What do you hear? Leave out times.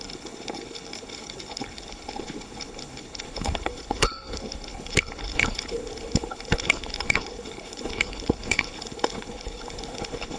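Underwater sound picked up by a camera in the sea.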